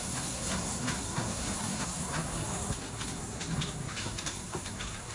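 Small 1908 Thomas Green & Son 0-6-0 saddle-tank steam locomotive working along the track. Steam hisses over a low rumble, with repeated irregular clanks and clicks from the engine and wheels.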